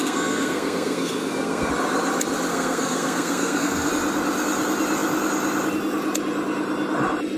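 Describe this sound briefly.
Radio-controlled dump truck driving through dirt, giving a continuous engine-like running sound that rises and falls in pitch.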